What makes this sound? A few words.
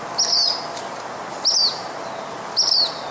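bird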